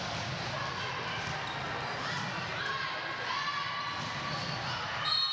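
Volleyball rally in a gym: the ball being played, with players' voices calling out and some crowd noise. A referee's whistle blows briefly near the end.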